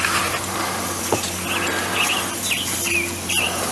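A bird chirps several short times over a steady low hum.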